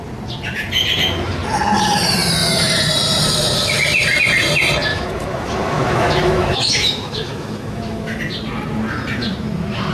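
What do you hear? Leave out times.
Aerosol carburettor-cleaner can spraying through a thin extension straw into the spark-plug holes, a hiss carrying a slowly falling whistle. It comes in two bursts.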